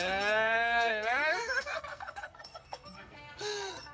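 A man singing unaccompanied, holding one long drawn-out note that bends down and breaks off after about a second, followed by brief talk.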